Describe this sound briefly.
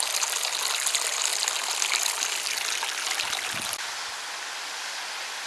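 Hot-spring water running and trickling over travertine terraces: a steady, quiet rush of flowing water that shifts in tone a few times.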